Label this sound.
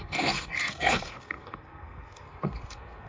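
ferro rod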